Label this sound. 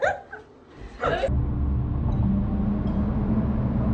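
laughter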